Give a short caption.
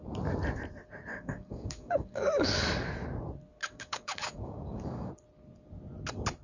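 Rustling on bedding.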